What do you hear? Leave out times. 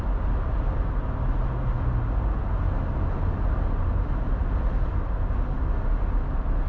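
A car cruising at freeway speed: steady tyre and road noise over a deep, low hum.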